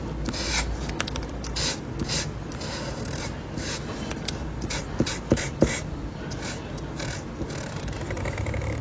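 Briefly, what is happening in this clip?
Marker nib rubbing across paper in many quick, irregular back-and-forth strokes as an area is coloured in.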